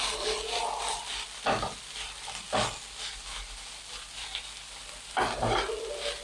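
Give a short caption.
Strips of seasoned beef with onion and green pepper sizzling in a nonstick frying pan while a silicone spatula stirs and scrapes through them.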